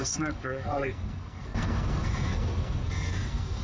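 Low, steady rumble of a car's engine and tyres heard from inside the cabin while driving, growing a little louder about two seconds in. A man's speech ends in the first second, and two faint short high sounds come later.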